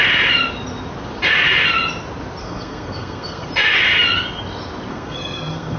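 Eastern gray squirrel calling in alarm: three drawn-out, raspy calls about half a second long, near the start, about a second in, and about three and a half seconds in.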